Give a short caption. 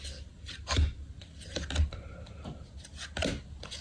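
Baseball trading cards being handled, about five faint, short card taps and slides spread out with quiet between them.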